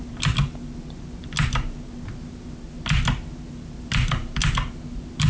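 Computer keyboard keys tapped in short scattered groups, single clicks and small clusters with pauses of about a second between them, a few keystrokes at a time while code is edited.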